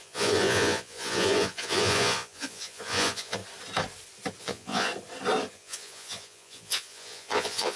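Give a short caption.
Homemade plywood table-saw angle-cutting jig being handled: wooden parts rubbing, sliding and knocking together in short irregular strokes as its hinged angle arm is adjusted.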